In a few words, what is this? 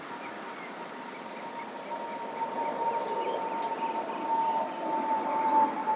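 traffic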